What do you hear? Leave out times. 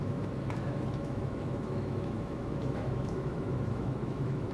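Steady low hum of kitchen machinery with a faint high tone, and a few soft squelches of hands kneading chunks of raw rabbit meat in marinade in a steel bowl.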